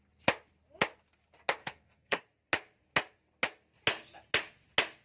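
Hand hammer blows on a steel knife blade over an anvil, forging the blade. The strikes are sharp and evenly spaced at about two a second, each with a short ring.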